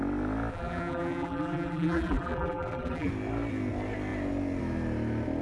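Yamaha TW200's single-cylinder four-stroke engine under way on a dirt trail. Its revs climb for about a second and a half to a peak about two seconds in, drop sharply, then hold fairly steady.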